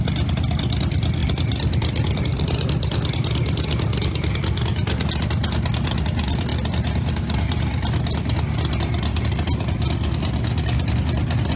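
Supercharged drag-racing V8 of a ProCharger Corvette Pro Mod idling loudly through open zoomie headers: a steady, rapid crackle of exhaust pulses.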